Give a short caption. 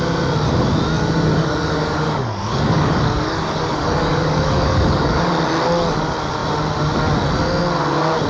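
Holy Stone HS300 toy drone's motors and propellers buzzing loudly close to its onboard camera. The pitch wavers and steps up and down as the drone manoeuvres.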